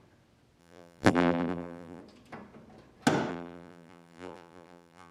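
Two loud metallic clanks about two seconds apart, each ringing briefly, with a few lighter knocks in between: tools or metal parts being handled on a car's bare steel floor pan.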